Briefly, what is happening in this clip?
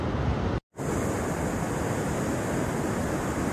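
Steady rush of muddy floodwater pouring over a weir.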